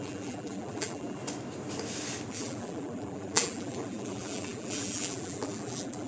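Large tailoring scissors cutting through newspaper, giving a few irregular snips. The loudest comes about three and a half seconds in.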